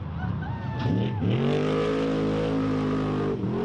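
Unlimited-class off-road trophy truck engine revving hard over a jump. The revs climb steeply about a second in and hold high, then dip briefly near the end and rise again.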